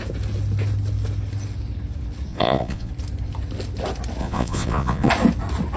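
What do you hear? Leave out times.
A dog panting, with several short, sudden sounds over it.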